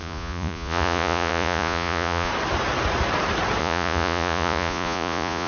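Heavy rain pouring down, a steady dense hiss that jumps louder about a second in.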